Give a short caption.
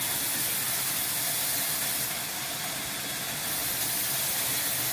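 A sawmill band saw running and cutting through a mango log: a steady mechanical whir with a hissing edge from the blade in the wood.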